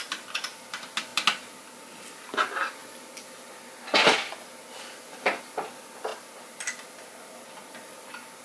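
Plastic LEGO parts of a Voltron model clicking and clacking as they are handled and pushed together. A run of quick clicks comes in the first second and a half, a louder clack about four seconds in, then a few scattered clicks.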